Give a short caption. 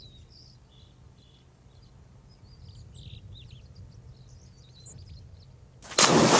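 Birds chirping and calling over quiet marsh ambience.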